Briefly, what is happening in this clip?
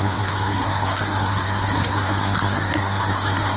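Steady low hum of a small motor running.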